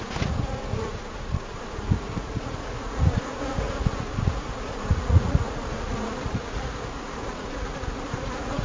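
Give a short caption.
Honeybees from a recently hived swarm buzzing at the hive entrance, their wavering hum shifting as individual bees fly close past.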